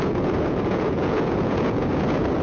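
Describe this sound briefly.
Loud, steady wind rushing over the microphone, mixed with the roar of a fast mountain river in rapids below.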